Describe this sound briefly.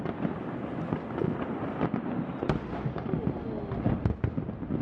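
Aerial fireworks shells bursting in quick succession, a steady crackle broken by many sharp bangs.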